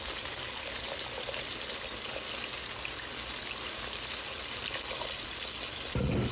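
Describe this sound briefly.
Hot fried masala in a pan sizzling and hissing as water is poured in and stirred with a wooden spoon.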